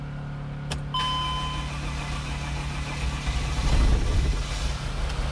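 A click and a short dashboard beep as the key is turned. Then the Mercedes Sprinter's diesel engine cranks and fires up about three and a half seconds in, a van that had been a no-start.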